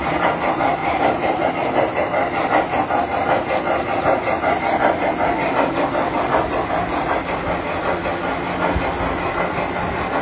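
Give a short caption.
Tinplate model trains running on the layout's track: a steady hum of the running trains under a fast, continuous clatter of wheels over the rails.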